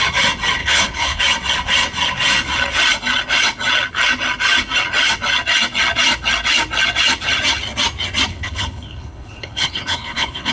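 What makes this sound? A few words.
wood rasp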